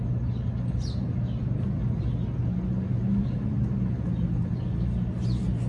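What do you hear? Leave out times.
A steady low hum runs throughout, with a few faint, short, high bird chirps.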